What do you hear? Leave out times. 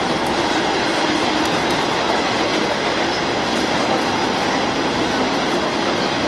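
KiHa 47 diesel railcar under way, heard from inside the passenger cabin: steady running noise of the train on the rails.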